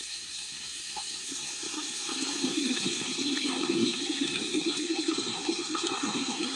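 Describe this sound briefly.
Underwater water noise picked up by a camera's microphone.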